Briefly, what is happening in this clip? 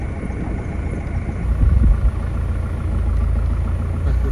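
Maruti Gypsy safari jeep's engine idling with a steady low rumble.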